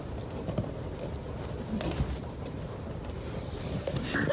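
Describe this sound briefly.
Dog gnawing on a wooden log: faint, scattered crunches and clicks of teeth on wood.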